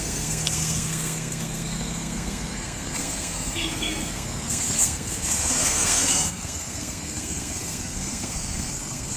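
Battery-powered twin 12 V motor sprayer pump running while its brass spray gun shoots a high-pressure water jet: a steady hiss of spray over a low motor hum, the hiss loudest for about two seconds past the middle.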